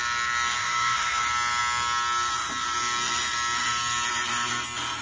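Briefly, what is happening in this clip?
Seized combustion blower (inducer) motor on a Trane gas package rooftop unit buzzing loudly while energised for low-fire heat: the rotor is locked up and not turning.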